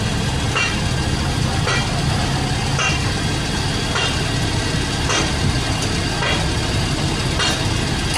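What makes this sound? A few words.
metalworking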